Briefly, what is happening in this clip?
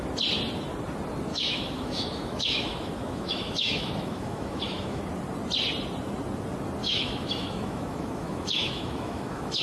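Steady machine noise from a high-speed PET bottle unscrambler line.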